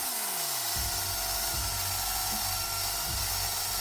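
Power drill running steadily with a 13 mm HSS twist bit pressed against a steel box-section, making a constant high whine. The bit barely cuts: its point is not ground to a proper drilling angle.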